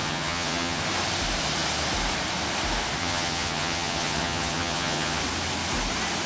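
Water released from a dam rushing and churning steadily in white, turbulent flow.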